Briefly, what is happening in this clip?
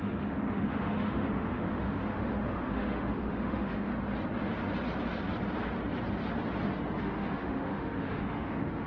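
A formation of twin-engine piston transport planes, Douglas C-47 Dakotas, droning steadily overhead.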